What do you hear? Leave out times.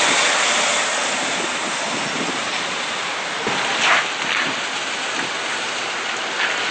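City buses running on a rain-wet street, with a steady hiss of tyres and traffic.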